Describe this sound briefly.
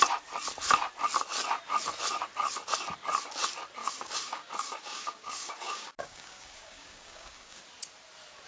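Mustard seeds being crushed under a stone roller on a flat grinding stone.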